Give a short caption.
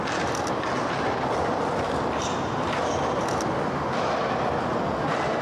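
Steady background traffic noise.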